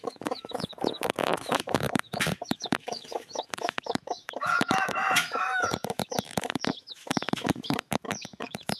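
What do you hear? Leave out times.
Chickens clucking.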